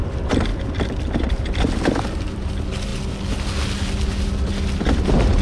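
Mountain bike rolling down a leaf-covered dirt trail: a steady low rumble of tyres and wind on the microphone, with a run of short knocks and rattles from the bike over bumps in the first two seconds and again near the end.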